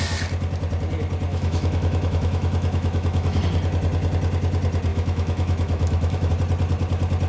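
ResQtech 12V portable tyre inflator's compressor running and pumping air into an empty motorcycle tyre, vibrating heavily as it fills, with the motorcycle's engine idling; a steady, fast, even pulsing.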